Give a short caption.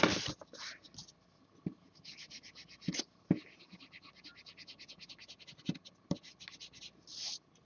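Felt-tip marker scratching on paper in long runs of quick back-and-forth colouring strokes, faint, with a few louder scrapes between the runs.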